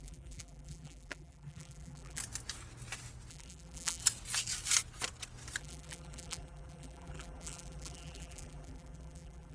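Crinkling and crackling of a card-and-plastic package being opened and handled, with small battery terminal protector washers picked out of it: a scattered run of small crackles and clicks, loudest in a cluster around the middle.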